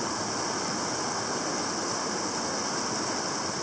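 Mountain stream rushing over rocks in small rapids, a steady even rush of water.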